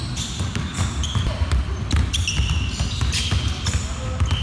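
Several basketballs being dribbled hard on a hardwood gym floor, a quick run of overlapping bounces, with short high sneaker squeaks from players cutting and changing direction.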